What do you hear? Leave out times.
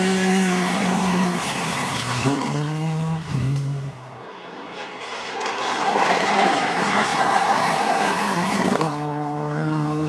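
Rally cars driven hard on gravel stages, one after another.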